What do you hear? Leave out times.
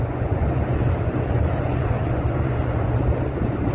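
Steady low engine hum over a constant rushing noise, with no clear changes.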